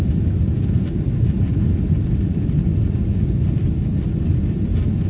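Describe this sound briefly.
Passenger aircraft cabin noise: the steady low drone of engines and airflow heard inside the cabin in flight.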